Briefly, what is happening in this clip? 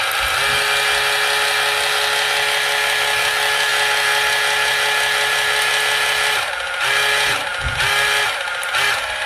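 Cordless water flosser's pump motor running with a steady hum, its pitch and strength shifting as the button steps it through its pressure modes.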